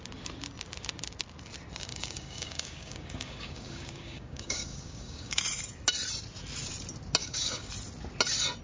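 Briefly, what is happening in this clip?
Metal spatula stirring and scraping whole spices (cardamom, cinnamon, cumin seeds, bay leaves) as they dry-roast in an empty iron karahi: many small clicks and scrapes of metal on iron.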